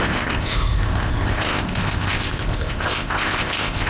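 Clear plastic zip-lock bag crinkling and rustling as hands open it and pull a garment out, in irregular handling noises.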